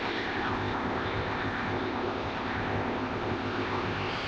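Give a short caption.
Airliner engines running: a steady, unbroken rush of noise with a faint whine through it.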